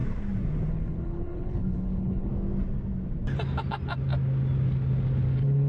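Big-turbo 1.4-litre turbocharged Ecotec four-cylinder of a Chevy Sonic, running on E85 and heard from inside the cabin at highway speed. Its note holds steady, dropping in pitch and stepping back up a couple of times. A short burst of the driver's laughter comes about halfway through.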